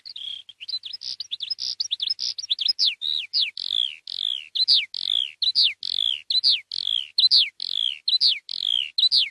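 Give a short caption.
Eurasian skylark singing: a long, unbroken stream of rapid, high chirps and warbled trills.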